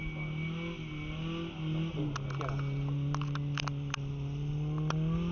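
Small four-wheel-drive off-roader's engine running steadily under load as it climbs a muddy rutted track, its note rising near the end. A few sharp knocks sound in the middle.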